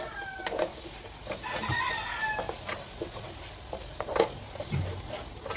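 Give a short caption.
Chickens clucking.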